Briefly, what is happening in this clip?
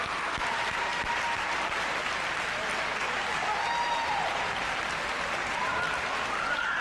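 Audience applauding.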